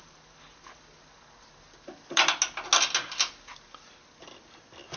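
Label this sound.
machine tool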